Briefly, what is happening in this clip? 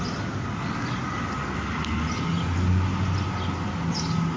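City street traffic: cars and trucks running and passing.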